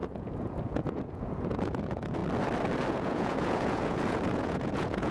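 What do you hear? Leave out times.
Strong storm wind blowing across the microphone as a steady, rough rush of noise.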